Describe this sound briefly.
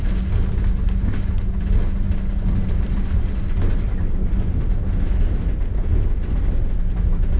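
Double-decker bus engine and road noise heard from inside the bus, a steady low rumble as it drives along.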